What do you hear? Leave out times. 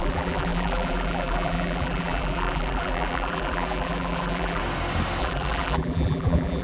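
Class 230 D-Train diesel multiple unit running slowly past on curved track, a steady low hum from its underfloor diesel engines under the rolling noise.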